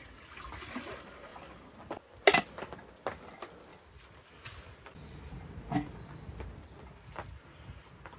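Water poured from a metal bottle into a metal camp kettle for about two seconds. A sharp knock follows about half a second later, with a few lighter knocks after it.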